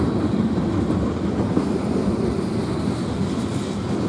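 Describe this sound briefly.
BNSF freight train's cars (boxcars, wrapped-lumber flatcars, covered hoppers) rolling past close by: loud, steady rumble of steel wheels on rail with a constant stream of clicks from the wheels.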